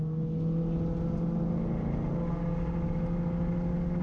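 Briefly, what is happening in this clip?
Honda S2000's inline-four engine running hard at track speed, heard from inside the cabin.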